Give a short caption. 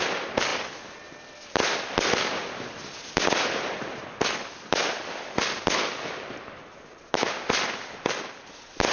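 Two consumer fireworks batteries (cakes) firing together.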